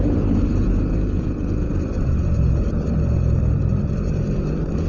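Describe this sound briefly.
Yamaha Aerox 155 scooter's single-cylinder four-stroke engine running under way, its pitch rising and falling again and again as the throttle is opened and eased through the ride.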